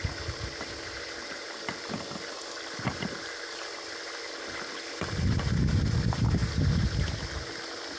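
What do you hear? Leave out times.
Electric well pump with a deep-well jet (ejector) on a borehole, running with a steady hum while water flows.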